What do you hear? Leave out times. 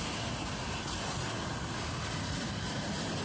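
Freight train of autorack cars rolling past: a steady rumble of steel wheels on rail, with a continuous high-pitched wheel squeal over it.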